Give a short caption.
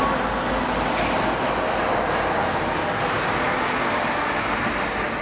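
Steady mechanical drone with a low hum and a few faint steady tones, no distinct strikes or pauses.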